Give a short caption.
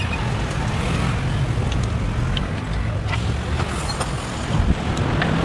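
Street traffic rumbling steadily.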